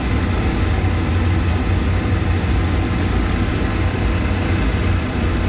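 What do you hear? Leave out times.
Commercial Laars Pennant hydronic boiler's combustion fan and circulating pump running: a loud, steady hum with a strong low drone and several steady tones over it. The pump sounds horrible.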